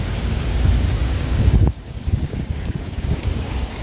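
Wind buffeting the camera's microphone: a loud, uneven low rumble with hiss, the hiss dropping away about two seconds in while gusty low rumbling goes on.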